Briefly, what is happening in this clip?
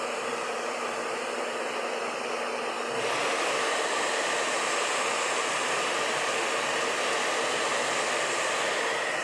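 Hair dryer blowing steadily with a hum, heating the iPad's screen to soften its adhesive.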